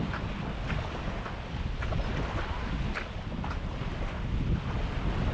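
Wind rumbling on the microphone, with small waves washing on a sandy shore underneath and a few faint clicks.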